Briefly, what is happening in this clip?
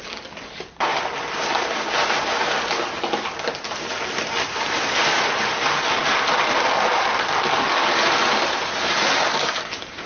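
Plastic bags of whole coffee beans crinkling and rustling as they are handled and opened.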